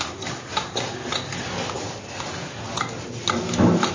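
Wooden rolling pin rolling out thin paratha dough on a marble counter: a faint rubbing with scattered light clicks and knocks.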